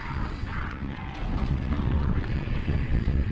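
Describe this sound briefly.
Wind buffeting a GoPro action camera's microphone as a mountain bike rolls along a dirt singletrack, with rough tyre noise over the packed dirt and loose gravel.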